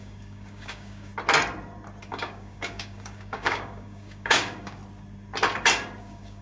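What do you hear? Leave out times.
Corrugated steel rolling shutter rattling and clanking as it is handled at its bottom edge during unlocking: a series of irregular sharp knocks over a steady low hum.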